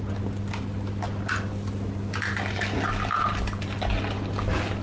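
A raw egg cracked open by hand: a sharp tap on the shell, then about a second later a run of small crackling clicks as the shell is broken apart.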